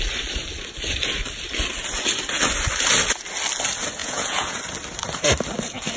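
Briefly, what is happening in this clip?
Dry fallen leaves crackling and rustling under goats moving through them.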